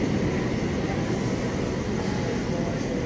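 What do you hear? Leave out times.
Carriages of the Mutiara Selatan passenger train rolling past along the platform as it slows into the station: a steady rumble of steel wheels on the rails.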